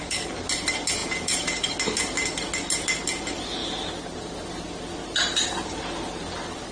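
A spoon stirring sugar into a glass of water, clinking rapidly against the glass for about three and a half seconds. Two sharper clicks come about five seconds in.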